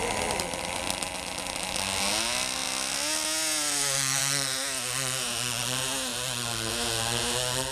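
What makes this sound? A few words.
model engine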